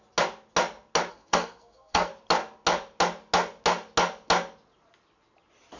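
Mallet striking a wooden block held against the underside of a drill press chuck, thirteen sharp knocks at a steady two to three a second that then stop. This is the new chuck, its jaws fully retracted, being driven up onto the spindle's taper to seat it.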